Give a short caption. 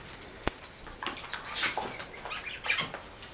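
Two dogs, one a border collie, play-fighting mouth to mouth ("bitey face"): soft scuffling and mouthing on a rug, a few sharp clicks, and a couple of short high-pitched squeaky whines.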